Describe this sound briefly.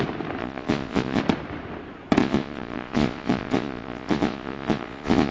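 Aerial firework shells bursting overhead: many sharp bangs in quick, irregular succession, some bunched close together.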